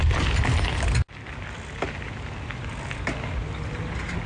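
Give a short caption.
Gravel crackling and crunching under a small bike rolling along a path, over a low rumble.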